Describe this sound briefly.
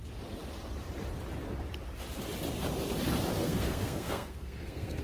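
A small wave breaking on a sandy beach and washing up the shore.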